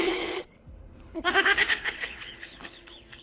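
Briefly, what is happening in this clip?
Yellow rubber screaming-chicken toys being squeezed.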